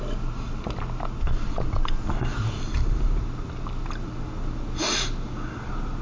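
A few faint scattered clicks, as of a computer mouse, over a low steady hum, then one short sniff through the nose about four and a half seconds in.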